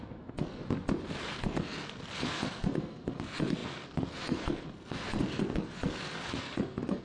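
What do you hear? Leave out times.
Vivid Pyrotechnics 'Bloodshot' 139-shot, 30mm-tube compound firework cake firing in rapid succession.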